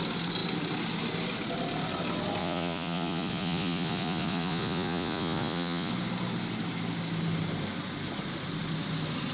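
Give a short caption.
Minibuses and cars driving slowly past one after another, their engines running as a steady mix of traffic noise.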